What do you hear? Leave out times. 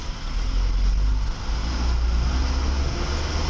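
Cabin sound of a moving road vehicle: a loud, deep engine rumble with road noise, the engine note rising and falling as it drives.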